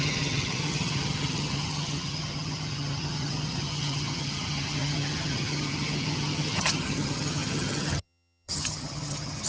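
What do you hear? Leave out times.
Motor vehicles passing by.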